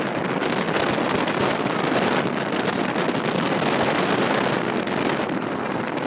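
Steady rushing noise from inside a moving vehicle, road and wind noise together, with wind buffeting the microphone.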